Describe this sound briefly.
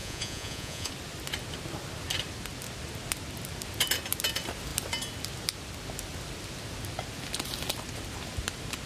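Wood fire crackling, with scattered sharp pops over a steady hiss.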